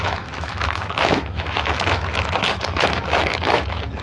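Clear plastic garment bag crinkling and rustling as a packed pair of trousers is handled, a quick irregular run of crackles.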